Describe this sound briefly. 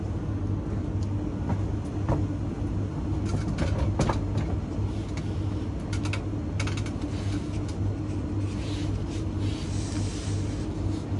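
Steady low mechanical hum of rooftop machinery, a fan or motor running.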